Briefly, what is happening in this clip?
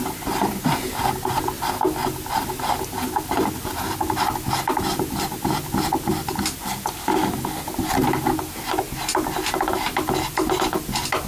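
Small hex driver turning the single bolt that holds a model plane's wheel spat to the axle: a run of small irregular clicks and scrapes of metal on metal as the bolt is worked in.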